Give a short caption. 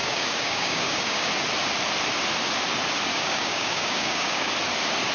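Floodwater pouring through a dam's open spillway gates, churning and rushing. The sound is loud and steady, with no change in level.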